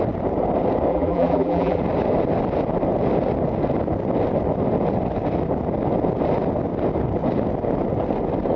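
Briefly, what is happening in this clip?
Steady wind noise buffeting a helmet-mounted camera's microphone as the horse gallops at about 17 mph.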